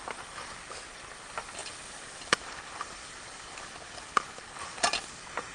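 Julienne potatoes sizzling in hot oil in a frying pan, with a wooden spoon scraping and knocking against the pan a handful of times as the crisp fried potatoes are lifted out.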